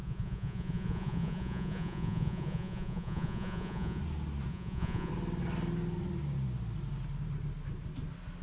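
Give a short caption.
Ford Ka's small four-cylinder engine running under load, its revs rising and falling over and over as the car is driven, heard from inside the cabin.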